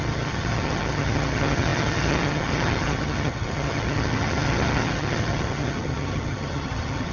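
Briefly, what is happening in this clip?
Cord King M1820 firewood processor running steadily, its engine driving the hydraulics as the ram pushes logs through the splitting wedge. The level rises and falls.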